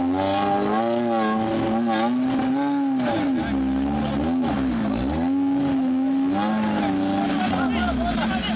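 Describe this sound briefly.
Modified Maruti Gypsy's petrol engine revving up and down over and over as it is worked through a dirt off-road course.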